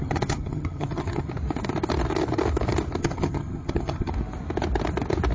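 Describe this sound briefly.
Aerial fireworks display going off: a steady stream of sharp bangs and crackles over a continuous low rumble.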